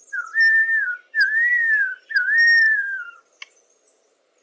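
Superb lyrebird giving three loud whistled phrases in a row, each about a second long and swooping up and then down.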